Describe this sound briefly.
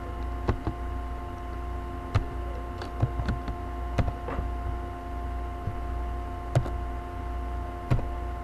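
Computer keyboard keystrokes: a handful of separate sharp clicks at irregular intervals, over a steady electrical hum.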